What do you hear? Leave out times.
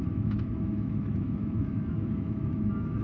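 Steady low rumble and hum inside the cabin of a Boeing 777-300ER taxiing after landing, its engines at idle.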